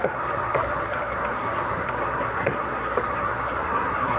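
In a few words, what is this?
vehicle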